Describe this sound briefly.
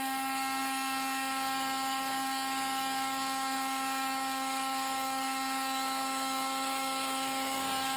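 Electric motor and propeller of a Sky Surfer RC plane in flight, heard from the onboard camera as a steady whine over wind rush.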